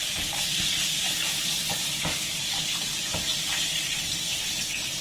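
Slices of pork belly sizzling steadily in oil in a nonstick frying pan, stir-fried on low heat to render their fat. A few light clicks come from wooden chopsticks tapping the pan as the pieces are turned.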